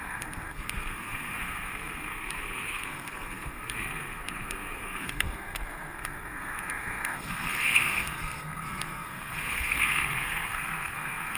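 Snowboard sliding over groomed corduroy snow: a steady scraping hiss that swells several times in the second half as the board turns on its edge, mixed with wind rushing over the microphone.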